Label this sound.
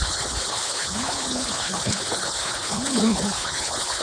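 pool water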